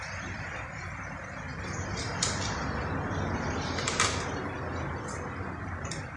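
A few light, sharp clicks of hands working at the terminal posts of a 7.5 kW three-phase electric motor being taken apart, over a steady, even rushing noise.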